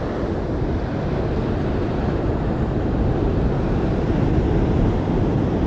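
Ocean surf breaking and washing over the rocks of a jetty: a steady rush, with wind buffeting the microphone.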